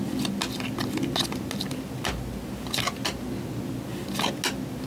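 Glossy trading cards being flipped through by hand, each card slid off the front of the stack and tucked behind: a dozen or so faint, irregular clicks and snaps.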